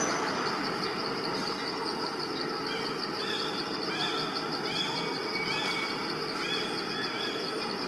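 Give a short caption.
Forest ambience.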